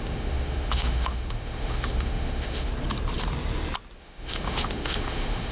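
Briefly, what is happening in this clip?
Handling noise from a handheld camera being held and adjusted to focus: scattered light clicks and rubs over a steady low hum.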